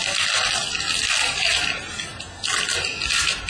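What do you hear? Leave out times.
A trading-card pack being handled and opened by hand.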